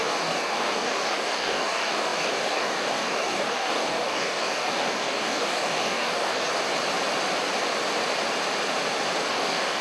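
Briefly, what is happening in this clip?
Water tumbling over a low rocky cascade into a shallow river, making a steady, even rush.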